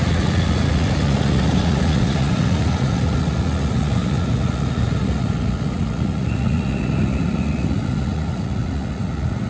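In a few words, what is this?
motorcycle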